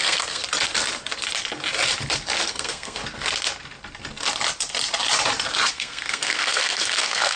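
Adhesive stencil vinyl being peeled off a painted wooden board: a dense, rapid crackle of little clicks, easing off briefly about halfway, then crinkling again as the peeled vinyl is handled.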